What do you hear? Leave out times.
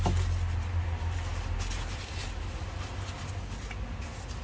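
Paper towel rustling and light clicks of plastic expansion-tank parts being handled and wiped, over a low steady hum.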